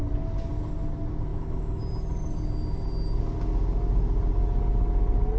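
Irisbus Cityclass Cursor CNG city bus under way, its Cursor 8 natural-gas engine and Voith automatic gearbox making a steady whine over a low rumble. The whine rises in pitch near the end as the bus picks up speed.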